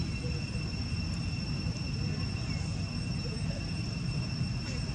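Outdoor ambience: a steady high-pitched insect drone over a constant low rumble.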